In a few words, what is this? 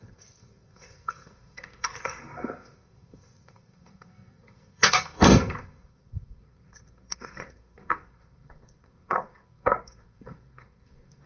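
door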